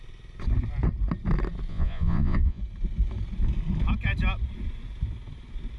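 Knocks and rubbing from a GoPro camera being handled and set on its mount, with the low rumble of idling dirt-bike engines underneath. A few short snatches of voice come through around the middle.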